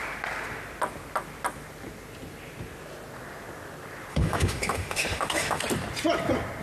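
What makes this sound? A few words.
table tennis ball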